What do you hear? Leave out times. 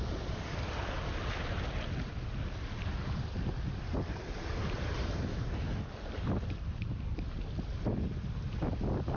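Wind buffeting the microphone over surf washing against the jetty's rock blocks, a loud, continuous rush heaviest in the low end that swells and eases.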